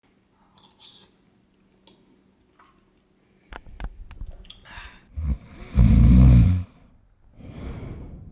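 A few sharp clicks, then a man's heavy sleeping breaths: one loud snoring breath lasting about a second, followed by a softer breath.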